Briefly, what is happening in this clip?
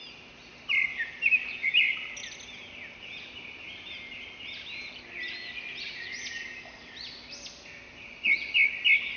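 Birds chirping.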